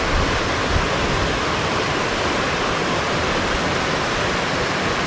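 Whitewater rapids of the Chattahoochee River rushing over rocks: a steady, even wash of water noise.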